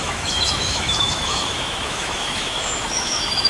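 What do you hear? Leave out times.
Rainforest ambience.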